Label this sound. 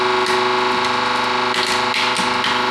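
plastic cracking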